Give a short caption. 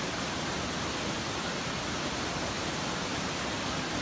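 Creek waterfall cascading over boulders: a steady, loud rush of churning whitewater with no change in level.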